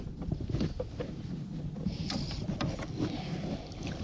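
Wind buffeting the microphone, with scattered light clicks and knocks from handling a rod and baitcasting reel against a plastic kayak while a hooked gar is worked free at the side of the boat.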